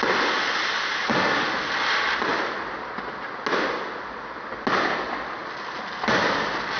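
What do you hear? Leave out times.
Aerial fireworks display.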